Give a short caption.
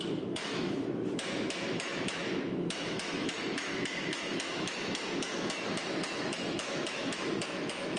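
Hammer driving chisels and punches into a glowing-hot steel bar on an anvil: rapid, evenly spaced metal-on-metal strikes in long runs, broken by brief pauses as the tool is repositioned. A steady low rumble runs underneath.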